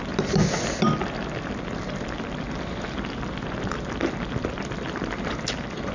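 Mealtime eating sounds: a metal spoon and chopsticks clicking against the pot. There are two sharp clicks about half a second in with a brief rush of noise between them, then only a few faint ticks.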